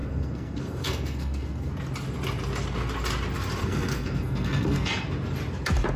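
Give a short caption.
Tools and car parts being handled: irregular clicks and knocks.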